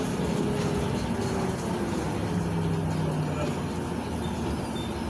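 Volgabus-5270.G2 natural-gas city bus under way, heard from inside the cabin: steady engine and road noise. A low engine hum comes up more strongly for about a second, two and a half seconds in.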